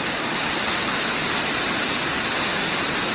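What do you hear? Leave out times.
Waterfall and whitewater rapids rushing in a steady, unbroken roar of water.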